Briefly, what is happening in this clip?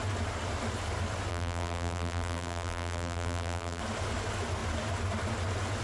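Water rushing steadily down a narrow concrete channel and pouring into a pool, with a low rumble beneath.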